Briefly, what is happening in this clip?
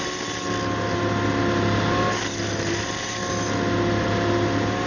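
Railway track tamping machine at work: its engine runs steadily while the vibrating tamping tools buzz in the ballast.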